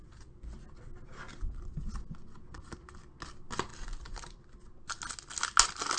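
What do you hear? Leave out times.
A foil basketball card pack (Panini Contenders) being handled and torn open: scattered rustles and clicks of the wrapper.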